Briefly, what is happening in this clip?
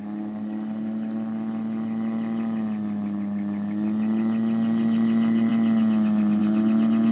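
Gyrocopter's piston engine and pusher propeller running with a steady hum that wavers slightly in pitch, growing steadily louder as the aircraft comes toward the listener along the grass strip.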